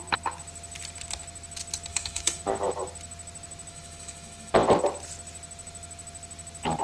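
Computer keyboard typing: a quick run of key clicks about two seconds in, with a few short bursts of voice in between, over a steady electrical hum.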